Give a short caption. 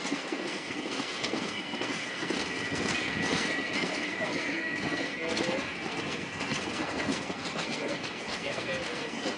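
Passenger railroad cars rolling along the track, heard close up from the train: the wheels click over the rail joints under a steady rolling rumble.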